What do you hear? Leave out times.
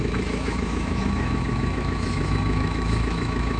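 A 2011 JCB backhoe loader's diesel engine idling steadily.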